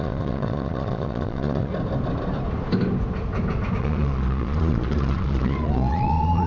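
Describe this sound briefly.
Roller coaster train running along its track: a steady, loud rumble of wheels on rails.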